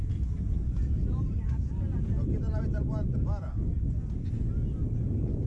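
Scattered distant voices of players and spectators over a loud low rumble that runs throughout.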